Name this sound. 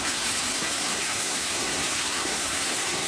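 water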